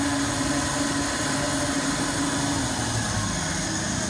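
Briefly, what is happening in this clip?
Maxima S-Plus S2120 dual-spindle coil winding machine running steadily under program control, its spindle motor humming as it winds enamelled copper wire onto the first section of a cooler pump coil bobbin.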